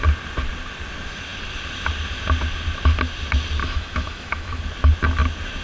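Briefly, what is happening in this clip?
Muffled knocking, rustling and rumbling from a GoPro being carried by someone walking, in irregular clusters over a steady faint hum.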